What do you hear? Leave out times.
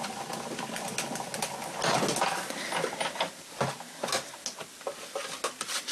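Sizzix Big Shot die-cutting machine being hand-cranked, faint, as the embossing folder and cutting plates feed through the rollers, with a few sharp clicks and knocks of the plastic plates along the way.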